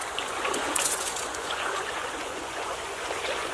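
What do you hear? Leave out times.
Shallow stream running, with water splashing and swishing around the legs of a person wading through it.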